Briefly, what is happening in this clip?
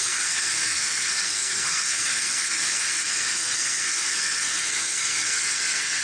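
Sandblasting cabinet's blast gun spraying abrasive onto metal brackets.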